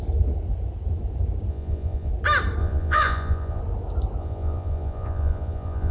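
A crow cawing twice in quick succession about two seconds in. Under it runs a faint, steady high ticking at about four beats a second.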